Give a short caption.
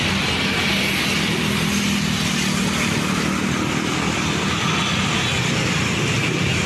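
Busy road traffic: many motor scooters, motorcycles and cars passing close by, a steady mix of engine rumble and tyre noise.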